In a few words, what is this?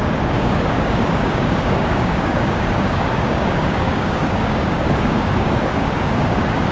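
rushing noise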